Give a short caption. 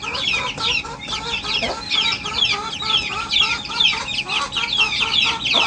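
Young chickens in a coop: many chicks peep rapidly and continuously, high-pitched.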